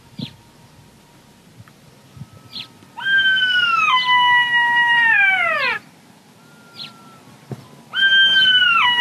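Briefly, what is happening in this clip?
Black-backed jackal howling.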